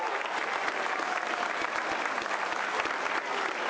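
Audience applauding, a dense, steady clatter of many hands clapping.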